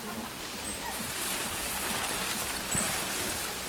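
Tent fabric rustling as it is handled, with a short knock about three seconds in and two brief high bird chirps.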